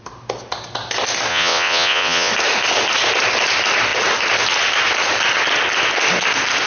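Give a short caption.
Audience applauding.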